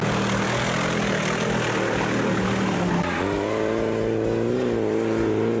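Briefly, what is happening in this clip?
Off-road 4x4's engine running hard, its revs rising and falling as it works through rough ground.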